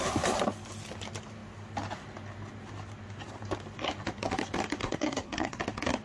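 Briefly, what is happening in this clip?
Toy packaging being torn open and crinkled by hand.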